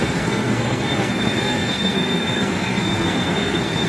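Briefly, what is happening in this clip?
Floor scrubbing machine running on a hardwood floor wet with wax stripper, its motor giving a steady high whine over a loud scrubbing noise.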